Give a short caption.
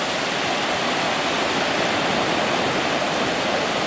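Pacific Ocean surf breaking and washing up a sandy beach.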